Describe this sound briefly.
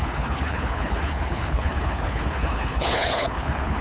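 GE U-boat diesel locomotive engine running with a steady deep rumble.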